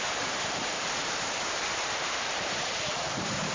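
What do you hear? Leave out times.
Steady rush of wind on the microphone mixed with small sea waves washing at the shoreline.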